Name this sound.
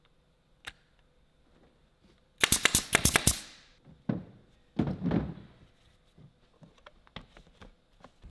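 nail gun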